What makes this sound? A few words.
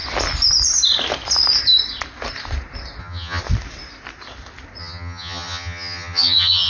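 bird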